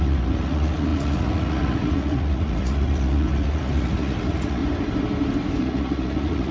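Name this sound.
bus engine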